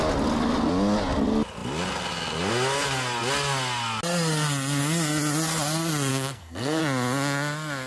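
Dirt bike engines revving, the pitch climbing and wavering with the throttle. The sound changes abruptly a few times as it switches between bikes.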